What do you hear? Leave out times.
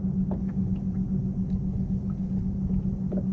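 Steady low rumble of wind and water around the boat.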